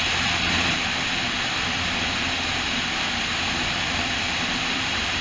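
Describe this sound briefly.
Cessna O-2A in cruise, its two Continental six-cylinder engines (front and rear, push-pull) droning steadily under a heavy rush of slipstream wind on a wing-mounted camera.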